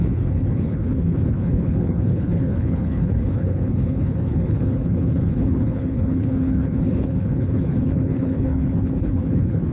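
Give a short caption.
Airliner cabin noise on the approach to landing: the wing-mounted jet engine and the rushing airflow heard from a window seat, a steady, loud rumble with a constant low hum.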